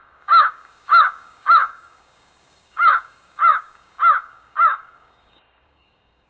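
A crow cawing: two runs of four loud, evenly spaced caws with a short pause between the runs.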